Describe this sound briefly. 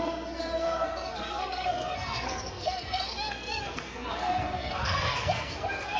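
Basketball game sounds in a large gym: the ball bouncing on the hardwood court under a steady murmur of crowd and bench voices.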